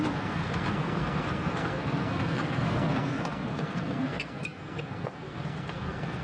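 Steady background din of a busy exhibition hall, with scattered sharp clicks and knocks.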